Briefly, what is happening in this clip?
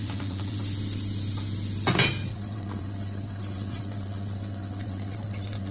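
Spice paste sizzling as it fries in oil in a pan, over a steady low hum.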